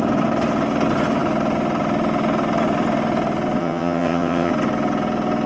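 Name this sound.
loader engine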